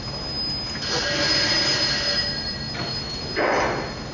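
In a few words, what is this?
telephone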